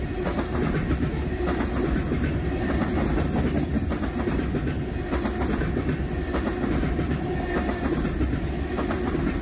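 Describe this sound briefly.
Norfolk Southern freight train cars rolling past, the steel wheels rumbling steadily and clicking over the rail joints in an even rhythm.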